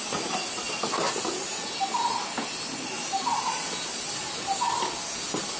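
Steady background hiss, with one sharp click about a second in and a softer click near the end as the headphone cable is picked up. Faint short chirps recur every second or so.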